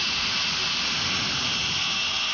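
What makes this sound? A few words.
motorbike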